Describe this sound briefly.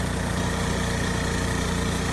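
Mini tracked rice combine harvester running steadily while it cuts and threshes standing rice. The engine drone is even throughout, with a thin steady high whine over it.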